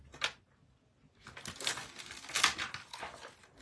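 Clear plastic stamps and their plastic carrier sheet crinkling and clicking as they are handled. There is one short tap about half a second in, then a run of rustles from about a second and a half on.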